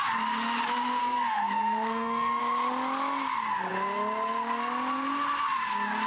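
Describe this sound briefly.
Nissan 350Z's V6 revving high during donuts.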